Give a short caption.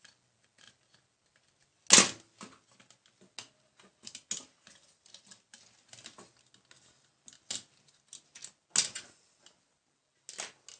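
Irregular clicks, taps and knocks of hands working on a dismantled LCD monitor's metal frame and circuit boards, with a few sharper knocks spread through.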